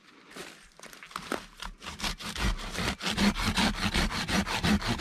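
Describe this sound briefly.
Serrated blade sawing into a tree trunk by hand.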